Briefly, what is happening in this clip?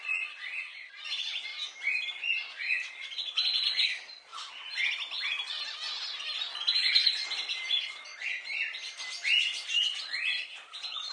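Small birds chirping: many short, overlapping chirps in a steady chorus.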